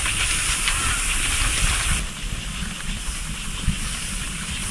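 Steady hissing noise over a low rumble, with a few faint crackles; the hiss thins out abruptly about two seconds in.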